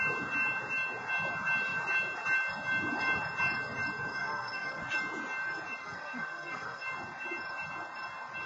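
Freight cars of a train rolling slowly over the crossing: a low, uneven rumble with irregular knocks, under a steady high-pitched tone.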